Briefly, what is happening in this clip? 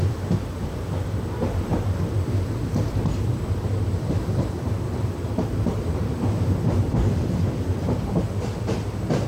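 Indian Railways Janshatabdi Express passenger coach running at speed, heard from its open door: a steady low rumble of wheels on rail with repeated clickety-clack clicks over the rail joints.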